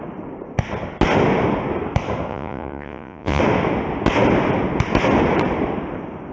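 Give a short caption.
Fireworks display.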